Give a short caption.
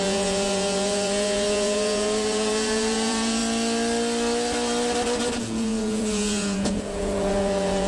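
Sport compact race car engine heard on board at sustained high revs.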